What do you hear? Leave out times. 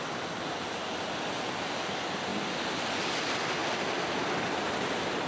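Ocean surf breaking on rocks.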